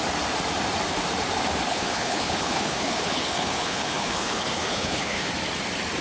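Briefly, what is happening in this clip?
Mountain brook rushing over boulders in small cascades: a steady, even rush and splash of falling water.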